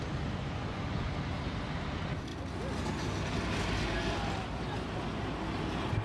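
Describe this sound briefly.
City street traffic.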